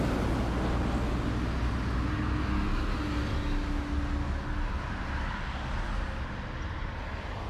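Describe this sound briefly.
Heavy diesel tractor-trailer trucks passing close by.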